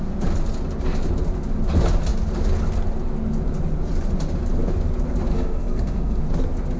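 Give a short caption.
City bus driving, heard from the driver's cab: engine running under a heavy low road rumble, its note shifting in pitch now and then, with a few knocks and rattles from the body.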